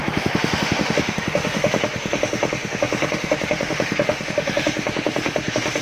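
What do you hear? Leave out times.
Large engine-driven table circular saw running steadily, with its big blade ripping mindi (white cedar) boards at times.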